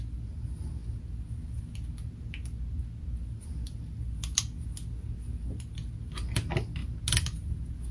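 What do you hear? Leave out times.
Scattered light clicks and taps of a Penn 113 reel's metal side plate and bale lever parts and a screwdriver being handled and fitted.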